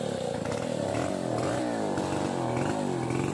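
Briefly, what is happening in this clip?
Large long-bar chainsaw cutting into the trunk of a mindi tree at full throttle, its pitch dipping briefly now and then as the bar bites.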